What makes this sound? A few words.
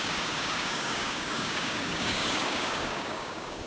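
sea surf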